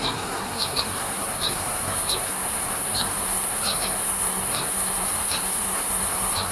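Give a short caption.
Oriental greenfinch fledgling begging for food.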